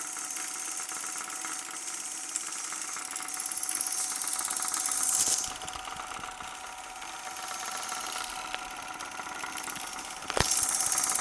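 Bolex Paillard 18-5 8mm film projector running steadily: a constant motor hum with a fast, even ticking from the film mechanism. A single sharp click about ten seconds in.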